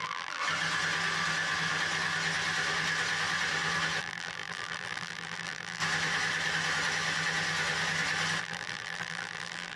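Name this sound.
motor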